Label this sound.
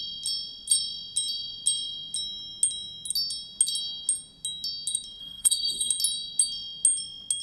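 wind chime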